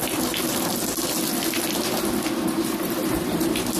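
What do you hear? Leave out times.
Water running from a tap and splashing into a sink, with scattered brief sharper splashes over a steady rush.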